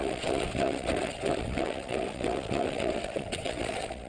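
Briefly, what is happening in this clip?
Yamaha DT 125 R single-cylinder two-stroke enduro wading slowly through floodwater.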